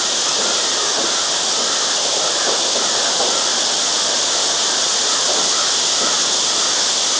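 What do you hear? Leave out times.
Steady high-pitched drone of insects in chorus, unchanging throughout. Faint, irregular little scrapes and ticks of a small carving gouge cutting into the wooden cane stem sit beneath it.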